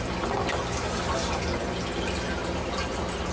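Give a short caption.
A dog gnawing on a rawhide chew stick: faint, irregular little clicks over a steady low hum.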